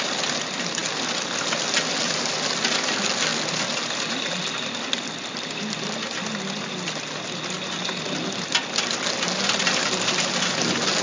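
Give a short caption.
Small hail mixed with rain pelting a wooden deck and lawn: a dense patter of countless tiny hits over a steady hiss.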